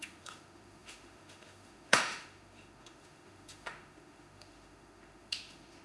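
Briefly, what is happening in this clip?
A person eating with her fingers from a wooden tray, close up: a few sparse, sharp clicks of chewing and food handling.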